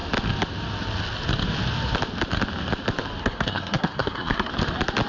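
Aerial fireworks bursting overhead: many sharp cracks and pops in quick, irregular succession as the shells' stars break and crackle.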